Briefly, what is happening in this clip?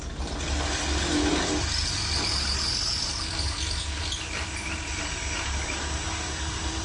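Cordless drill running, boring a rivet hole through thin sheet metal.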